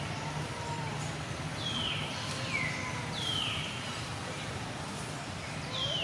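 Four short high calls, each falling in pitch: three in quick succession about two to four seconds in, and one more near the end, with faint lower gliding calls and a steady low hum behind them.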